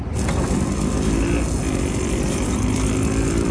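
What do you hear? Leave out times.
An engine runs nearby.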